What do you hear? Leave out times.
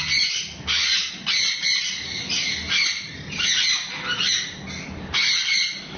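Severe macaw (chestnut-fronted macaw) squawking.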